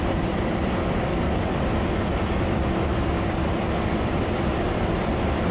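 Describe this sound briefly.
Steady, loud industrial machinery noise on the floor of a steel coil coating line: a constant low rumble with a steady hum-like tone and a faint high whine.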